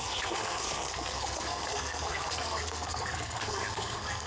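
Busy splashing and churning of water from a crowd of fish thrashing at the surface, with a few short bird calls over it.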